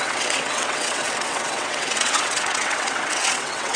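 Steady outdoor street ambience: an even rush of background noise with no distinct event standing out.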